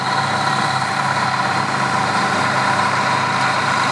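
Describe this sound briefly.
Bizon Z056 combine harvester running while harvesting: a steady engine and threshing-machinery drone with a high whine.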